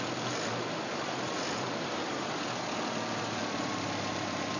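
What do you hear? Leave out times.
1986 Jeep Cherokee XJ's 2.5-litre four-cylinder engine idling steadily.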